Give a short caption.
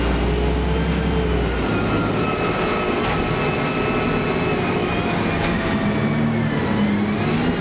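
Karosa B961E articulated city bus heard from inside the passenger cabin while driving: the engine and drivetrain whine rises in pitch and drops back several times, as in accelerating through gear changes.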